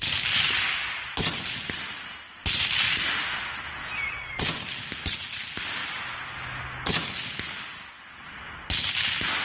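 Rifle shots fired one at a time, seven in all at uneven intervals, each a sharp crack trailing off in a long echo.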